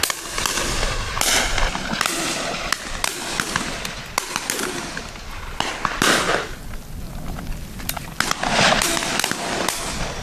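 Shotgun fire from several guns: a rapid, irregular scatter of shots throughout, some loud and close, others fainter and farther off. Under the shots, wind rumbles on the microphone.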